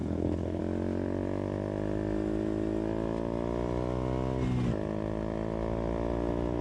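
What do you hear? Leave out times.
KTM RC 200's single-cylinder engine through an aftermarket SC Project exhaust, accelerating up through the gears.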